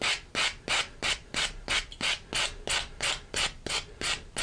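Hand sanding a 3D-printed plastic rangefinder part with a 3M foam sanding block. Quick, even back-and-forth rasping strokes, about four a second, as fine finish sanding smooths the part before priming.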